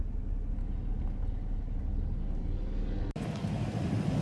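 A car engine running steadily, heard from inside the cabin as a low drone. About three seconds in, the sound cuts to a louder, rumbling engine close by.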